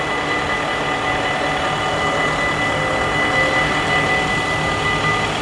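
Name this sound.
level crossing bell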